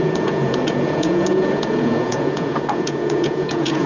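Milk chocolate squares being handled and dropped into a pan of warm cream: scattered, irregular light clicks and crackles over a faint steady high whine.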